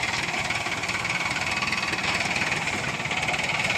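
Diesel engines of two Mahindra tractors, a 575 DI and a 585, running steadily together while the tractors are chained back to back and pull against each other.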